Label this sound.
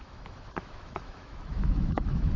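thunderstorm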